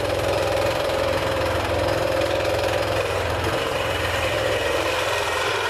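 Porter-Cable scroll saw running steadily, its blade stroking rapidly up and down as it cuts a circle out of quarter-inch walnut.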